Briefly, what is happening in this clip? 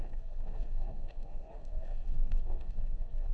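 Underwater ambience: muffled water movement and gurgling, with many scattered sharp clicks throughout.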